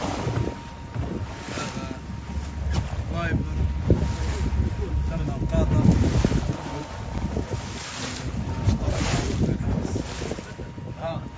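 Wind rushing over the microphone and sea water splashing against the hull of a boat under way, with a low rumble underneath and repeated surges as the boat rides the waves.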